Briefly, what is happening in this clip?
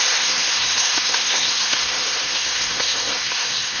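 Chicken thighs sizzling in hot oil in a stainless steel frying pan.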